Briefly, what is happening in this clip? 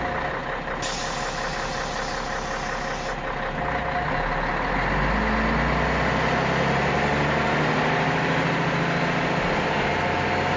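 The 260 hp Scania DSC 11.71 straight-six diesel of a 1997 Scania CN113CLL city bus with a Voith D863.3 automatic gearbox, heard from inside the rear of the cabin.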